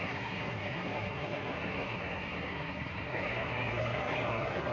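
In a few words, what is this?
vehicle engine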